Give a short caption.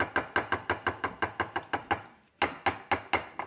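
A silicone scraper knocked rapidly against the rim of a glass batter bowl to shake off sour cream.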